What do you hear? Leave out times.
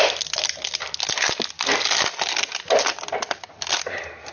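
Foil wrapper of an Upper Deck MVP hockey card pack being torn open and crinkled by hand.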